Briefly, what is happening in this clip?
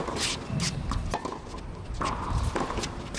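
Tennis rally on a hard court: sharp pops of rackets striking the ball and the ball bouncing, at irregular intervals.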